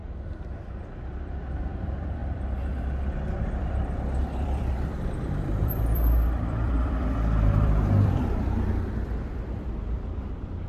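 A heavy road vehicle passes close by in traffic. Its engine grows louder to a peak about six to eight seconds in, then fades away.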